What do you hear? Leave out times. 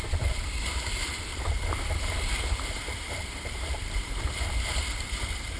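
Rumble and rush of wind and water around a sailboat's bow as it motors along, with a faint steady high whine underneath.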